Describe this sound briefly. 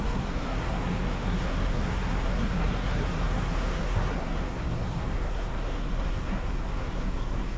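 Steady road noise of a car being driven: a continuous deep rumble of engine and tyres.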